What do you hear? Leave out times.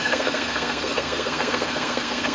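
Metal lathe running with its four-jaw chuck spinning, a steady mechanical whir with a fast fine chatter, as a brass boss is turned down to a 1/4 inch diameter.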